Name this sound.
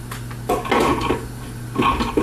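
pots and pans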